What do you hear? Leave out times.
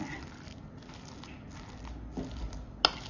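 Metal spoon stirring and pressing a sticky minced lotus root and plant-based meat paste in a stainless steel bowl.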